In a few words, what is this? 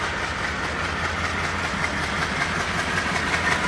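diesel locomotive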